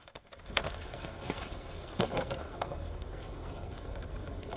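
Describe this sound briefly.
Handling noise from a handheld camera: scattered clicks, knocks and scraping rustle as it is moved, with two brief dropouts, over a steady low rumble.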